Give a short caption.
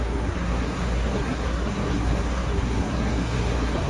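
Steady, loud street noise with a deep rumble underneath, typical of idling vehicles and city traffic.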